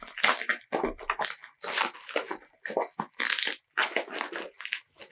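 Packaging wrap around a book being crinkled and pulled at by hand, in irregular bursts of crackling and rustling, as it is opened without scissors.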